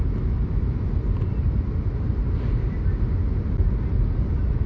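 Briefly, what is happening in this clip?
Koleje Mazowieckie EU47 electric locomotive pulling out with its train: a steady, loud low rumble of the train running on the track.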